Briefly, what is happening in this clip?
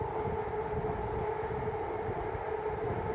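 A steady hum holding one pitch, with wind rumbling on the microphone.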